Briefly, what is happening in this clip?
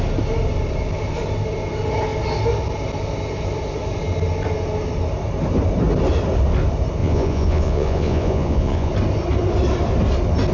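Electric commuter train running, heard from inside the carriage: a steady rumble with scattered clicks.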